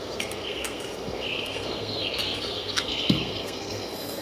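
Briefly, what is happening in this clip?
Birds chirping in repeated short high phrases over a steady background hiss.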